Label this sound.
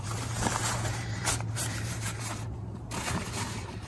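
paper towel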